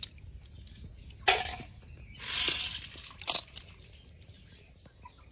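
Mukbang eating sounds: a few sharp clinks and knocks, the loudest about one and a half seconds in, with a short rushing, slurp-like noise about two and a half seconds in.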